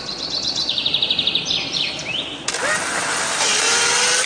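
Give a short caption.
Polaroid 1000 instant camera taking a picture: a run of fast high-pitched ticks.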